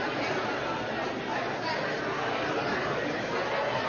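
Many people talking at once in a steady crowd chatter, no single voice standing out.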